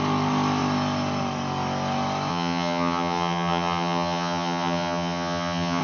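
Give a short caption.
Ford F-series pickup's engine held at high revs with its wheels spinning in deep mud.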